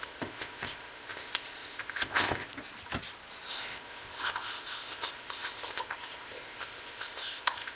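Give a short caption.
Scattered knocks, clicks and rustles of handling.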